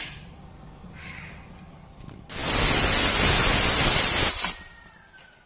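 Pressure cooker's weight clicks onto the steam vent, and about two and a half seconds in the cooker whistles: steam hisses out loudly under the weight valve for about two seconds, then dies away. This is the single whistle that tells the lentils inside are done.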